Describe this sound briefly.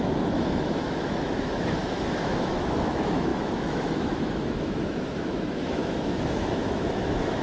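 Ocean surf breaking and washing up the beach, with wind buffeting the microphone.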